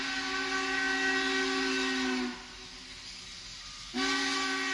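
Steam locomotive whistle blowing two long blasts, sounding several notes at once over a steam hiss. The first blast lasts about two and a half seconds; steam hiss carries on quietly in the gap, and the second blast starts about four seconds in.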